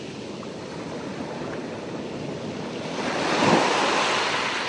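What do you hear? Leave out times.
Ocean surf: a steady wash of waves.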